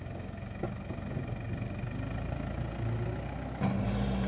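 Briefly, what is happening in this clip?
Diesel engines of a backhoe loader and a Massey Ferguson 1035 DI tractor running as the loader dumps earth and broken brick into the tractor's trolley.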